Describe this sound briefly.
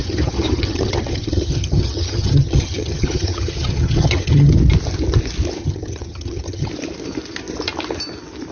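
A metal livestock bell clanking on a flock of sheep on the move.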